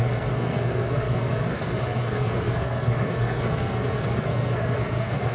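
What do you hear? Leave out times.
Broth simmering and bubbling in a wok over a steady low hum.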